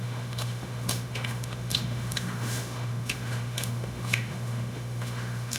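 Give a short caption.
Close-up eating of saucy noodles.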